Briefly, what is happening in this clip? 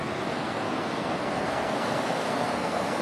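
Lake Superior surf: waves breaking in a steady, continuous wash and spilling over a flat rock ledge, with wind buffeting the microphone.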